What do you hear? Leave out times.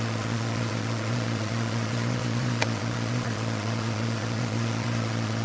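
Single-engine aerobatic plane's piston engine and propeller running steadily in flight, heard inside the cramped cockpit as a loud, even low hum.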